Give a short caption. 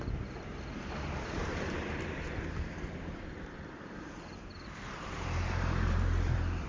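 Riding a sport motorcycle.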